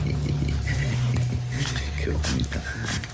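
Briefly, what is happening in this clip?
Small dogs play-biting each other on a pet bed, with a low steady rumble and soft clicks and rustles.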